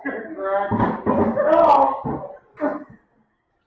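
A group of adults laughing hard, a woman's laughter loudest, for about two and a half seconds, with one more short burst of laughter near three seconds in.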